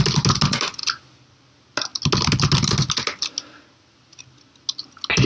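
Computer keyboard typing: two quick runs of keystrokes, then a few single key taps near the end.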